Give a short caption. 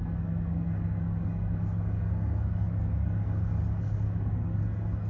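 Steady low drone of a car in motion heard from inside the cabin: engine and road noise holding an even pitch.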